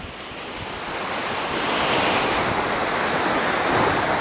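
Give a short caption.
Sea surf washing on a beach with wind buffeting the microphone, a steady rushing noise with gusty low rumbles.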